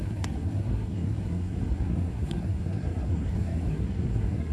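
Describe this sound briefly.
Steady low rumble of an airliner cabin on final approach: engine and airflow noise heard from a passenger seat.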